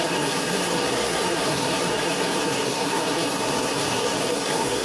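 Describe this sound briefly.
Surface grinder running with a steady hum. Streams of coolant from a multi-stream nozzle splash onto the spinning wheel over the workpiece, and the coolant pump runs.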